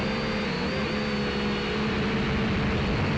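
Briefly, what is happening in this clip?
Drone's electric motors and propellers whining, loud and close as picked up by its own onboard camera.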